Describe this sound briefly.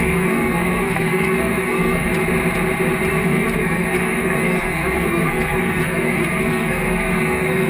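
Case IH tractor's diesel engine running steadily at working speed while pulling a field cultivator, heard from inside the cab as an even, unchanging drone.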